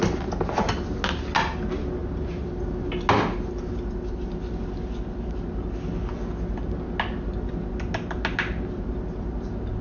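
Plastic food container opened and ground coffee scooped into an espresso portafilter: a few sharp clicks and knocks of plastic and metal, the loudest about three seconds in, then a few lighter taps later on.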